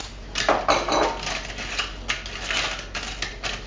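Dry fried tortilla chips crackling and rustling as handfuls are lifted from a plastic colander and dropped into a glass baking dish, in several irregular crunchy clatters.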